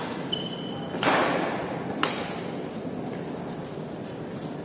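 Badminton rally: two sharp racket strikes on the shuttlecock about a second apart, the first louder and echoing in the hall. Short high squeaks of shoes on the court floor come between them.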